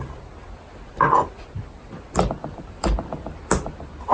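Thick, glossy slime being turned out of a clear plastic tub and handled, giving a string of sharp sticky clicks and pops, the loudest about a second in, then a longer squishy burst near the end.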